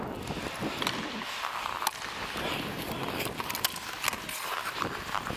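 Ice hockey skates scraping and carving on the ice, with several sharp clacks of hockey sticks on the puck and against each other from about two seconds in.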